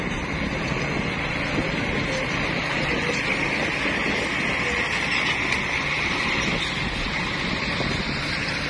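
Diesel engine of a loaded Nissan dump truck running as the truck drives slowly past, a steady loud drone. A few short squeaks come through it at irregular intervals.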